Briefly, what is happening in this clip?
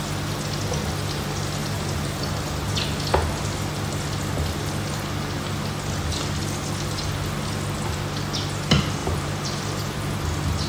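Potato sticks frying in hot oil with a steady sizzle, during the first of two fries for crisp fries. A few sharp clicks.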